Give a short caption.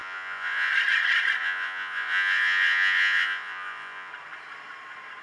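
Scraping and rattling from an HO-scale model freight train pulled by a Korea Brass U25C as it slows to a stop.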